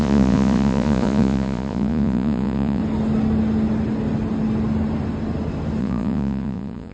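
Steady rumble of an Intercity Express passenger train with a low, even hum, fading near the end.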